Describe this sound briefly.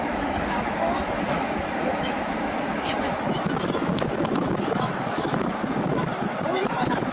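Steady rush of wind and road noise through an open window of a car moving at road speed.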